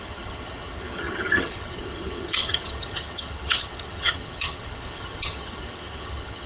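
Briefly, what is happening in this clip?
Small steel parts clicking as the sliders of a Mottura pump lock's core are pushed out with a thin metal rod.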